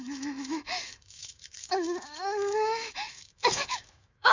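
A voice actress groaning and moaning as a girl being taken over by a summoned spirit: a wavering groan, breathy hissing noises, then a long moan that rises and falls, and a short strained grunt near the end.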